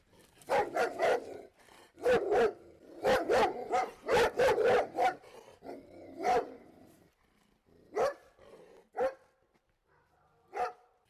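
A dog barking loudly over and over, in quick runs of two to four barks with short pauses between, the runs thinning out after the middle.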